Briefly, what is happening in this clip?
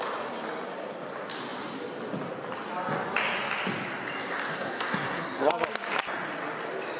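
Table tennis ball being hit back and forth in rallies: quick runs of sharp clicks from ball on bat and table, in a large hall, with pauses between points.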